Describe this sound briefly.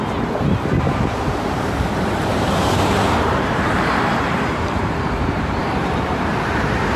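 Steady city street traffic noise.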